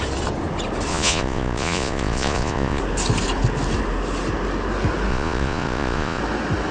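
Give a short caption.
Steady wind and water noise.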